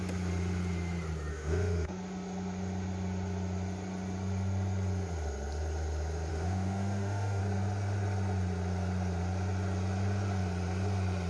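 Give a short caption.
Crawler bulldozer's diesel engine running steadily while it pushes soil and stumps with its blade.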